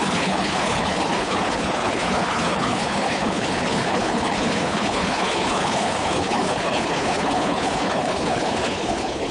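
Freight train of loaded-looking hopper wagons rolling past on a curve: a steady rumble of wheels on rail with clickety-clack. Near the end the last wagon passes and the noise thins out.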